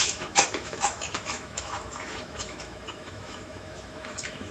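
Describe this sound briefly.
A person eating soy-sauce fried instant noodles: faint chewing and slurping, with scattered light clicks of a metal spoon and fork against a plastic bowl.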